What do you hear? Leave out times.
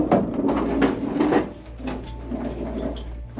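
Classroom commotion as pupils get up from their desks: chairs scraping and furniture knocking.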